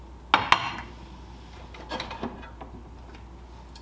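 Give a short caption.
Dishes and cutlery clinking and knocking in separate bursts as dried white plates and bowls are lifted out of a stainless-steel wire drying rack and put away.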